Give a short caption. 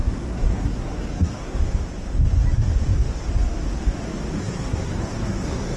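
Small waves washing onto a sandy beach, with wind gusting on the microphone.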